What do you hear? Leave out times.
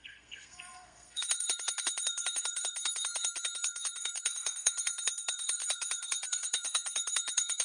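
Insects chirping in quick, faint pulses.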